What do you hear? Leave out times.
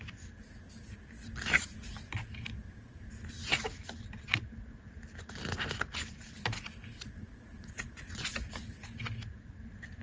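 Tarot cards being slid one at a time off a handheld deck and set down on a pile.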